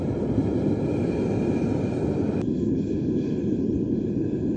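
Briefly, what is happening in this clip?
Vevor 12 kg propane melting furnace firing, its burner giving a loud, steady, deep rushing noise.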